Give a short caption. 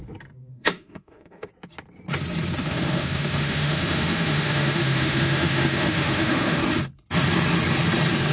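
Snap-on cordless drill spinning a 2.5-inch hole saw through the dash panel.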